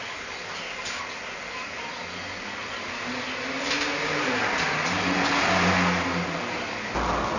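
A motor vehicle's engine passing by, growing louder through the middle and then fading, over faint background noise, with a single click about a second in.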